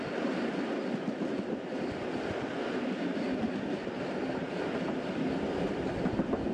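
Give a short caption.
Heritage steam-hauled passenger train running on the rails: a steady, loud rolling noise of wheels and carriages.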